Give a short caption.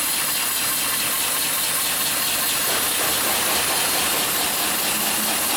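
HighTex 205-370 heavy-duty cylinder-arm, triple-feed sewing machine stitching thick webbing sling.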